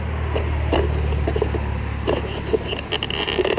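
Highway traffic: a steady low rumble of passing cars that swells about half a second in, with scattered light scrapes and clicks close to the microphone.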